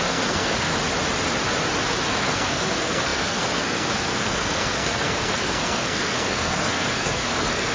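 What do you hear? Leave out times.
Steady rain falling in a thunderstorm, a dense even hiss.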